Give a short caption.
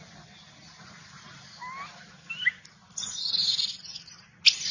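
Young long-tailed macaque giving repeated short, whimpering distress cries that rise and fall in pitch.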